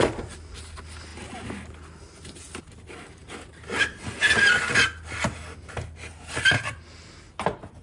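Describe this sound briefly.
Plastic engine-bay cover and trim pieces being slid out and handled.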